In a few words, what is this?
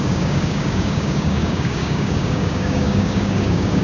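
city ambience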